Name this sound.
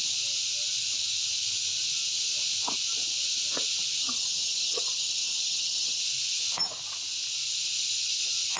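pry bar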